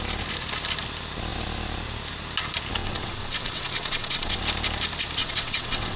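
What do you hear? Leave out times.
Ratchet wrench and socket working hex bolts out of a seat's runners: scattered sharp metallic clicks and knocks, irregular rather than a steady ratchet rhythm, over a steady low background noise.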